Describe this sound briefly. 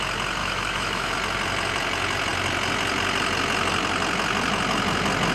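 Ford 6.0 L Power Stroke turbo-diesel V8 of a 2006 F-250 idling steadily, gradually growing louder.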